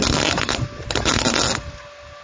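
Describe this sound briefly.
MIG welder stitch-welding thin car body steel.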